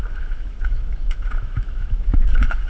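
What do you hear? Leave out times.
Spinning reel whirring in repeated short stretches as a hooked fish is reeled in, over a steady low wind rumble on the microphone.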